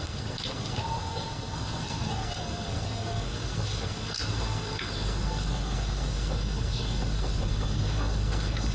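A few sharp metallic clicks as the Bajaj CT100's steel clutch plates and friction discs are pressed together in the clutch basket by hand, over a faint drawn-out wavering tone in the background; a low hum builds from about four and a half seconds in.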